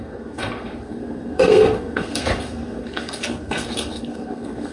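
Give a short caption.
Wooden spoon stirring pasta in a thick cream sauce, scraping and knocking against the sides of a metal pot.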